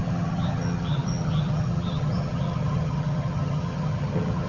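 The boat's twin inboard engines idling with a steady low hum. Short high chirps come a few times a second, mostly in the first couple of seconds.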